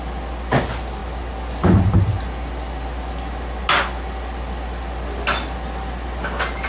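A kitchen cabinet door is worked, with a heavier thump and brief rattle about one and a half seconds in. Sharp knocks of glassware set down on the countertop come about a half, three and a half and five and a half seconds in, over a steady low hum.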